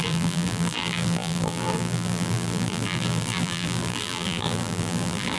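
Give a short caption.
Leather being hand-stitched.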